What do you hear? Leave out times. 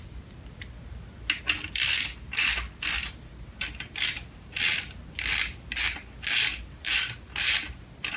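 Hand ratchet running down ARP connecting-rod cap bolts.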